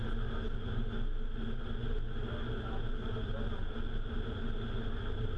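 Steady rush of air and fan noise in an indoor vertical wind tunnel, heard from inside the flight chamber: a heavy low rumble with a few steady hum tones over it.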